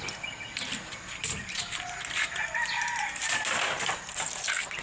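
Birds calling, with scattered clicks and knocks.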